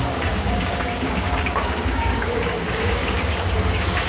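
Marinated chicken pieces deep-frying in hot oil in a kadhai: a steady sizzle with many small crackles from the bubbling oil.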